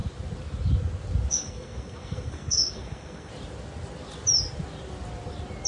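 A garden bird giving short, high, slightly falling chirps, four of them spaced a second or more apart, over a soft low rumble.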